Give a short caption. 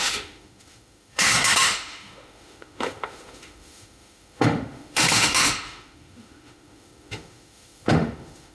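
Stage props handled on a tabletop: hollow cylinders and a glass jug set down and knocked, giving a dozen or so sharp thunks and clatters, some in quick clusters.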